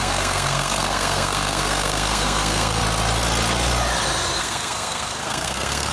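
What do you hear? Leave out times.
Engine of a self-loading mobile concrete mixer running and revving, its pitch rising and falling as the machine drives and works its loading bucket.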